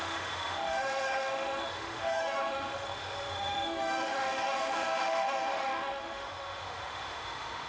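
Train horn sounding a chord of several notes: a long blast, a short one, then another long blast, over the low rumble of the train.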